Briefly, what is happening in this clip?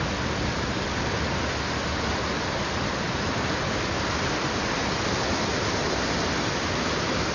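River rapids rushing over boulders: a steady, unbroken white-water rush with no change in level.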